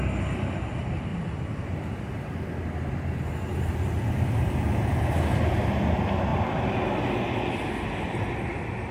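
Street traffic with city bus engines running and passing; an articulated bus passes close, its engine and tyre noise swelling to the loudest point about halfway through, then fading.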